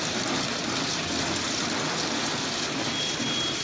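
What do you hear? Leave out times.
Cap loader running: a steady clatter of plastic bottle caps rattling through its stainless-steel hopper and elevator chute.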